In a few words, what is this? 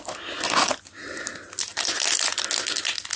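booster pack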